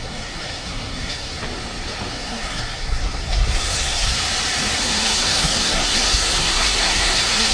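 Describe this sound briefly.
GWR Manor-class steam locomotive No. 7812 Earlstoke Manor drawing in with a low rumble.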